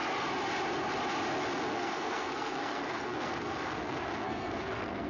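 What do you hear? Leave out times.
Loud jet engine noise from an F-16 Fighting Falcon climbing through its demonstration.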